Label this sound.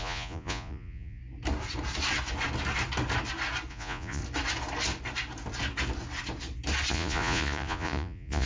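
cat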